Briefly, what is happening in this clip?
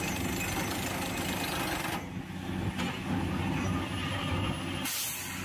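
Borewell drilling machine.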